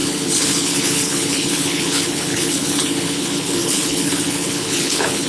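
Batter-coated drumstick pod pieces sizzling in shallow oil on a flat tawa: a steady frying hiss over a steady hum, with a light click about half a second in and another near the end as more pieces are laid on.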